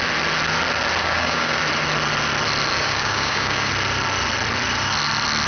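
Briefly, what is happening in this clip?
BMW R1200S's flat-twin boxer engine running hard on track, its pitch climbing under throttle and dropping suddenly a few times as the revs fall, under a steady rush of wind noise.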